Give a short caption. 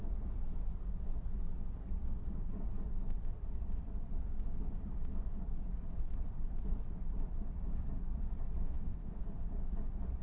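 Steady low machinery drone of a ship, heard on the bridge, with a few faint clicks scattered through it.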